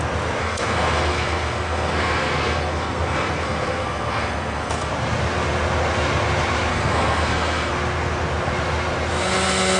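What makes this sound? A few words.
chainsaw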